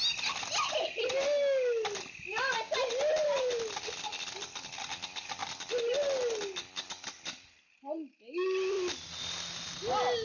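A child's voice making repeated rising-and-falling squeals over a loud, constant rattling noise. The noise drops out briefly about seven and a half seconds in.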